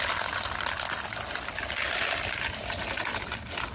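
Dry cat kibble being poured into a plastic feeding tray: a rapid run of small pattering clicks as the pellets land and pile up.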